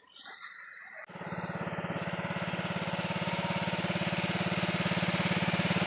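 Engine of a modified off-road riding lawn mower running close by with a fast, even pulse, cutting in abruptly about a second in and growing gradually louder.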